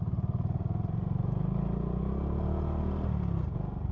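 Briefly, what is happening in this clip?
Motorcycle engine running steadily under load on an uphill ride, with a low rumble throughout.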